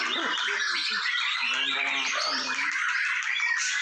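Many caged white-rumped shamas singing at once in a contest, a dense continuous chorus of overlapping whistles, chirps and trills.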